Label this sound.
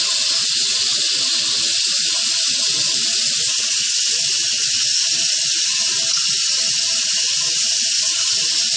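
water tap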